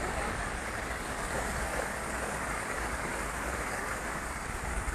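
Steady wash of surf breaking on a sandy beach, with a constant low rumble underneath.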